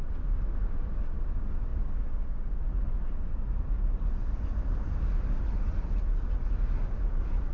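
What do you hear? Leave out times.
Steady wind and road noise inside a moving car with a window open: a heavy low rumble with wind buffeting, and a few faint clicks.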